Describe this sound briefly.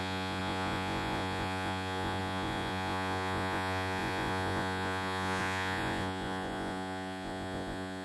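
VeloSolex moped's small two-stroke engine running steadily under way.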